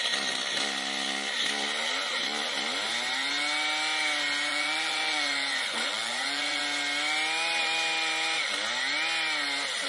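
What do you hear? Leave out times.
Large Stihl two-stroke chainsaw with a long bar cutting deep into a thick log, its engine pitch repeatedly sagging under the load of the cut and climbing back.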